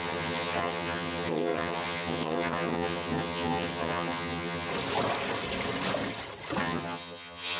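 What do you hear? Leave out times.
Water running from a tap into a plastic basin, with repeated splashes of water scooped and poured as someone washes.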